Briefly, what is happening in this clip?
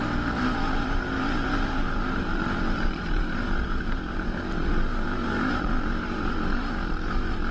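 ATV engine running and revving up and down with the throttle as the quad climbs a rough dirt trail.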